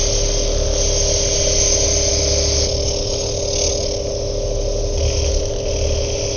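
Pen-style rotary tool with a small abrasive disc running with a steady whine while it grinds against the inside of a metal camera back panel. The grinding hiss is heaviest for a couple of seconds near the start, then lighter.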